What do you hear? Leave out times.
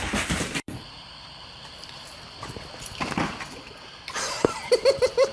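Dog barking in short, separately cut clips.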